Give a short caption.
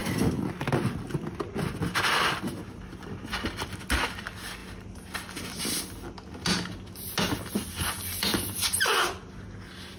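Hands handling slime-making materials: rustling and squishing with a run of sharp clicks and crackles.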